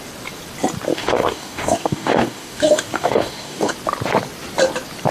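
A man gulping water from a glass close to the microphone: after about a second, a run of swallows at about two a second.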